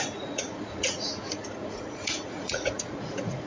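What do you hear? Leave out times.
Scattered light clicks and taps of a pencil and hands on a paper worksheet, about a dozen.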